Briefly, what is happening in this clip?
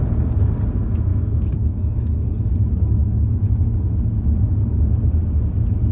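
Road noise inside a moving car's cabin: a steady low rumble of tyres and engine at cruising speed.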